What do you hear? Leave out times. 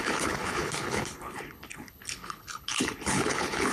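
Close-up crunching and chewing of Doritos tortilla chips, with the foil chip bag crinkling as a hand reaches in for more.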